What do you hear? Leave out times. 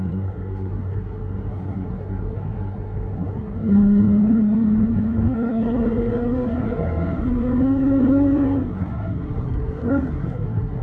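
Porsche 911 GT3 RS flat-six engine heard from inside the cabin on track, pulling hard with its pitch rising through the revs, dropping abruptly on upshifts, and a few short throttle blips.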